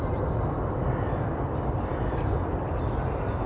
Sijsjesgaarde, Ganshoren, Belgium - Marais de Jette
recording trip with Stijn Demeulenaere and Jan Locus
Lom Uzi's + MixPre3
14 February 2019